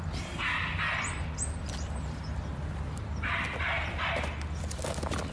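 A young dog making short breathy puffs while jumping up to be petted, in two groups of two or three quick puffs, about half a second in and again about three and a half seconds in.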